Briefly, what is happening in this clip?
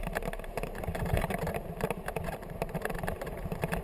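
Kickbike rolling over a bumpy grass-and-dirt trail: a steady rough rumble with frequent short rattling knocks from the jolts.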